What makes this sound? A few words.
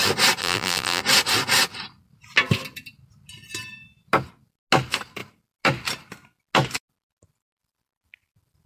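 hand saw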